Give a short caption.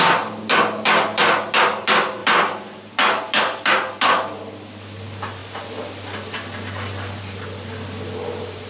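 Body hammer striking a dented Camaro front fender against a dolly held behind it, knocking out a crease.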